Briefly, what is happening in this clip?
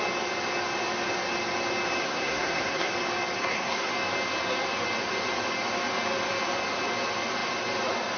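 Steady, loud drone of process-plant machinery, electric motors and pumps running, with high steady whine tones over a continuous hiss.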